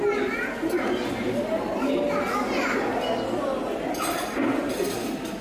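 Background chatter of people's voices, children's among them, with one short sharp knock about four and a half seconds in.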